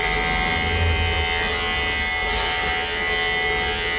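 Cordless electric pet clippers buzzing steadily as they run through a small dog's coat, with short hissing rasps as the blade passes through the fur.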